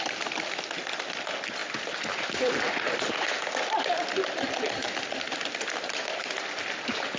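A roomful of people patting their own legs with their hands, a scattered, irregular patter of many quick taps on clothing, with faint voices underneath.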